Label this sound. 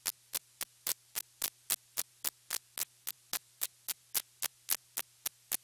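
tape noise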